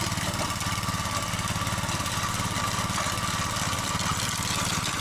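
Petrol walk-behind tractor (motoblock) running steadily at raised throttle while tilling garden soil, growing slightly louder.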